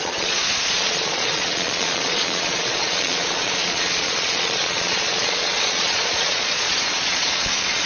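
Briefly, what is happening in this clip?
New V-twin engine on a riding mower running on test.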